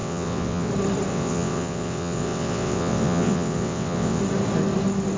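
Larix 3T short-distance cable yarder running: a steady engine hum at an even pitch with a high whine over it.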